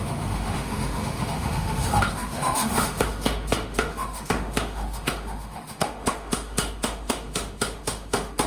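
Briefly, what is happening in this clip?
Mechanical power hammer pounding a red-hot steel axe head.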